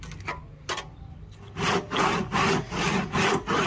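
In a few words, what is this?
hand tool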